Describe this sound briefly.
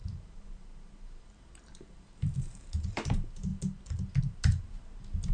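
Typing on a computer keyboard: irregular keystrokes in short runs, with soft thumps of the keys.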